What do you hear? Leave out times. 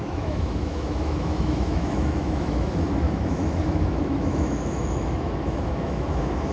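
MTR M-Train electric multiple unit running, heard from inside the car: a steady loud rumble of wheels and traction equipment.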